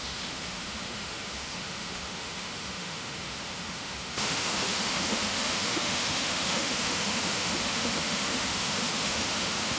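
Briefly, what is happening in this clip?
Steady rush of water pouring at a water mill's overshot bucket wheel.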